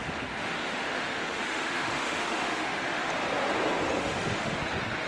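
Airbus A380's four turbofan jet engines at takeoff thrust during the takeoff roll: a loud, steady rush of jet noise, swelling slightly about two thirds of the way in.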